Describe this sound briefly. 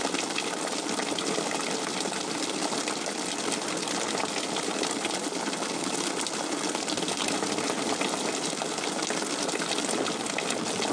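Steady rain falling: a soft, even hiss scattered with many small ticks of drops.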